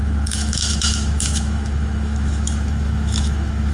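A quick cluster of crisp, high crunching clicks about half a second in, typical of chewing crispy fried chicken close to a phone microphone, with a few fainter clicks later. A steady low hum runs underneath.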